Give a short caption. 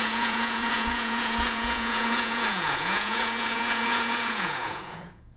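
Small electric countertop blender grinding chilies with water, run in three goes.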